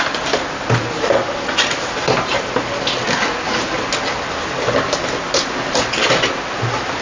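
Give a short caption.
Cardboard box and polystyrene packing tray being handled and unpacked: rustling, scraping and many small knocks and taps, with a few louder knocks.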